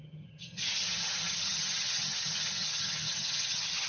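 Steamed mushroom pieces going into hot mustard oil in a non-stick kadai: a loud, steady frying sizzle starts suddenly about a second in and keeps on evenly.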